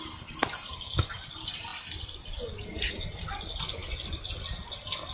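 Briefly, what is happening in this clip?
Small garden water feature trickling and dripping: water spills from a tipped pot into a rock-edged pond, with a few sharper drips. A low wind rumble sits underneath on the microphone.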